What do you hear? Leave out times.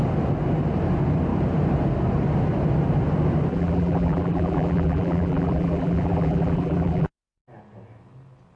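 Steady low drone of an airliner cabin in cruise: jet engine and airflow noise, even and unbroken.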